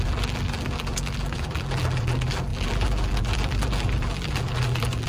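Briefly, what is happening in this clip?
Heavy rain and hail pelting a moving car, heard from inside the cabin as a steady drumming hiss over the low rumble of the car driving.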